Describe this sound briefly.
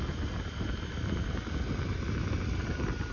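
Wind buffeting the microphone over the low, steady rumble of a vehicle on the move.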